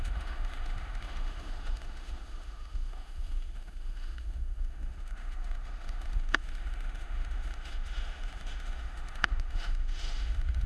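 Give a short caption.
Wind rumbling on a pole-mounted GoPro Hero 3's microphone during a snowboard descent, over the hiss and scrape of the snowboard's edges on snow, which swells and fades with the turns. A few sharp clicks stand out.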